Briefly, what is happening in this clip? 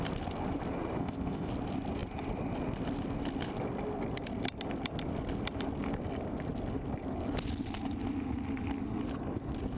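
Mountain bike being ridden over an off-road trail: a steady, loud rush of wind and tyre noise, with frequent small rattles and knocks from the bike.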